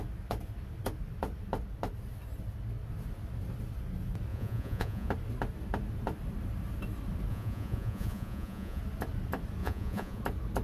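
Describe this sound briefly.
Meat cleaver chopping roast meat on a chopping block: sharp strikes in quick runs with short pauses between. A steady low rumble runs underneath.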